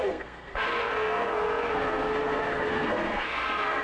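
A held chord of several steady tones, like an organ or a horn section, starts abruptly about a second in, shifts near three seconds in, and is held again.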